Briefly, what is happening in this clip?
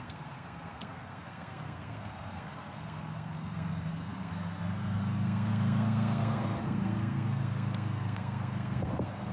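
Road traffic.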